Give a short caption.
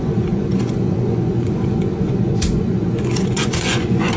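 Hard 3D-printed plastic parts clicking and tapping as they are handled and pressed together by hand.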